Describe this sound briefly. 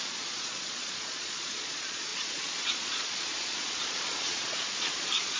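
Steady outdoor background hiss, with a few faint short scuffs or taps on gravelly ground.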